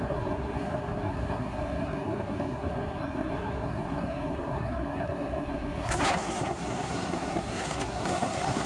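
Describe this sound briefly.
Force 5 to 6 wind buffeting the microphone aboard a container ship in rough sea, a loud steady rush mixed with the hiss of the bow wave breaking.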